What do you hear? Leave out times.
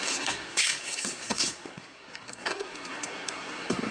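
Packaging being handled as a juicer is pulled out of its box: cardboard, polystyrene foam and bubble wrap creak, crackle and knock in scattered sharp clicks.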